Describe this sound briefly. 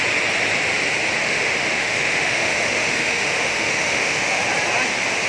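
Waterfall: a steady, even rush of falling water.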